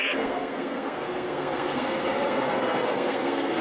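NASCAR Cup stock cars' pushrod V8 engines running at speed on track, a steady engine drone in which several engine notes overlap.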